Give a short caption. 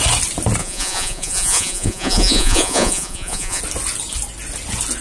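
Raw chicken drumsticks being squeezed and turned by hand in a bowl to work in a spice rub and lemon juice: irregular soft squishes and slaps.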